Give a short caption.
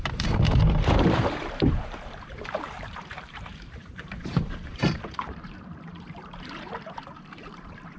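Canoe paddle strokes in lake water.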